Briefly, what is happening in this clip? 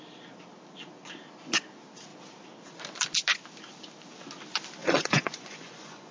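A few sharp taps and slaps of hands meeting during sign language.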